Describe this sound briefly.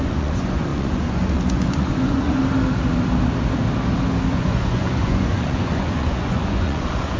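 Steady city road traffic noise, low and continuous.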